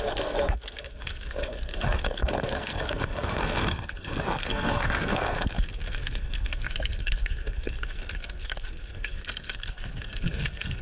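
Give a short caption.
Underwater ambience: a steady hiss scattered with small clicks and knocks.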